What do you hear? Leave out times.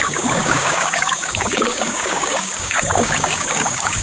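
Kayak paddle strokes.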